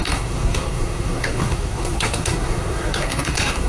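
Typing on a computer keyboard: faint, irregularly spaced key clicks.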